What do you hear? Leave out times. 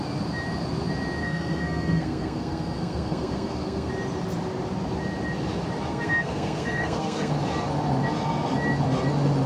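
Tram rolling slowly around a tight turning loop.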